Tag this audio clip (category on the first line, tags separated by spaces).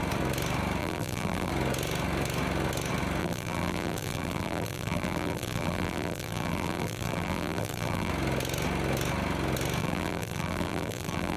Sound effects > Other mechanisms, engines, machines
shutoff 4-stroke stall engine four-stroke lawnmower motor lawn-equipment